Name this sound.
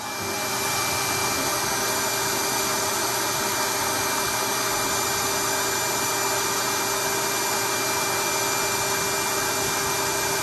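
pet dryer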